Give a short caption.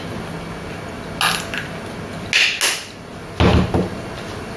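Short clicks and clinks of a metal spoon against a ceramic pie bowl and a plastic ketchup squeeze bottle being handled.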